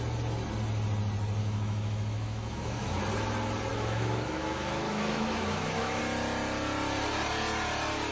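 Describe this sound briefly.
Whipple-supercharged 427 cubic-inch V8 running hard on an engine dyno.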